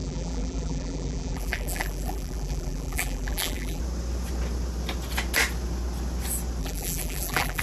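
Handling clicks from a long-handled plastic broom being fitted together and used, a few sharp clicks with the loudest about five seconds in, over a light rustle and a steady low hum.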